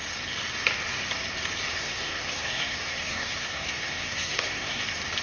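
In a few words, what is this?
rain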